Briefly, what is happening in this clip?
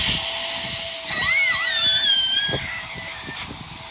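Small electric balloon pump running steadily with a constant whine and hiss of air as it inflates a giant latex balloon.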